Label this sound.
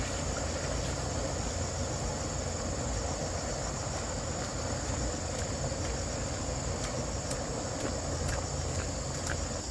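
insects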